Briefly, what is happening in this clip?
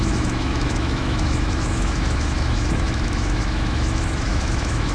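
Ducati Monster R's V-twin engine running steadily at an even cruise of about 30 mph, with wind and road noise, heard from a camera mounted on the bike.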